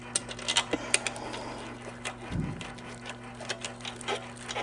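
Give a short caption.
Plastic and metal parts of a Mazda Connect master unit and its display housing clicking and knocking as they are handled and fitted together.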